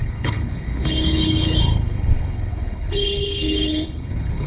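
A vehicle horn sounds twice, each blast under a second, the second with two pitches, over a steady low rumble of traffic or engines.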